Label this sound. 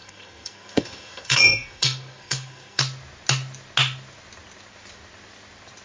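bottle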